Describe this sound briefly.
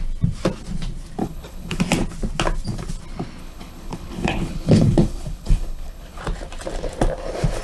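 Gloved hands handling a cardboard trading-card box and a stack of cards: scattered light taps, clicks and rustles of card stock.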